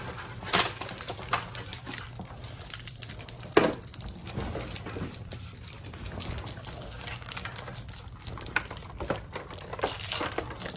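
Crinkling of Pokémon booster pack wrappers and handling of a clear plastic card box: scattered rustles and light clicks, the sharpest about four seconds in.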